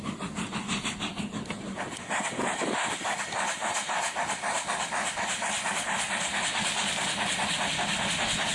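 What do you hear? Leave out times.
Two narrow-gauge steam locomotives, Lyn and Lyd, hauling a train of coaches past, with steam exhaust and hiss over the quick clickety-clack of the coaches' wheels on the rail joints.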